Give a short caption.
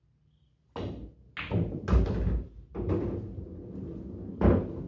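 Pool balls clacking and rumbling through a bar-box pool table's internal ball return, with repeated knocks over a continuous rolling rumble.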